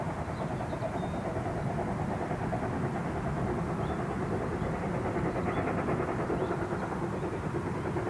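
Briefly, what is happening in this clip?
Distant steam locomotive working hard, its exhaust chuffing steadily as it pulls its train.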